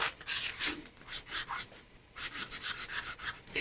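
A red felt-tip marker colouring on tracing paper, heard faintly as short scratchy strokes. A few come scattered at first, then it breaks into a quick run of back-and-forth strokes in the second half.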